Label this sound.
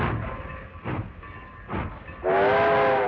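train bell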